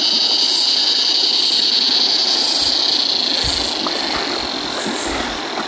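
Steady high-pitched drone of a cicada chorus, slowly fading, over the rushing and splashing of shallow creek water being waded through.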